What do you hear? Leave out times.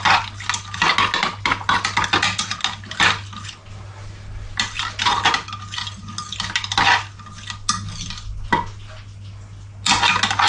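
Metal spoon stirring a liquid in a glass measuring jug, clinking and scraping against the glass in quick runs broken by short pauses, over a low steady hum.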